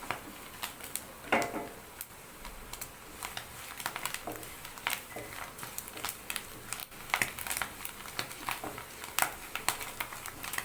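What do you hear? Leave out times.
Wooden spatula stirring and scraping food frying in oil in a nonstick pan.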